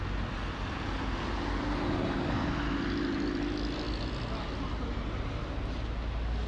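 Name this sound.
cars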